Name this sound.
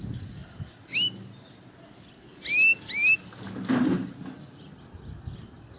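bird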